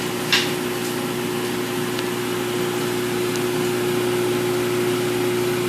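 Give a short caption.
Steady electric hum and water hiss of a reef aquarium's running pumps and circulation.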